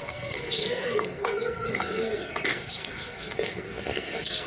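A few sharp clicks and knocks of plastic toy vehicles being handled on concrete, the loudest about one and a half seconds in, over faint wavering cries.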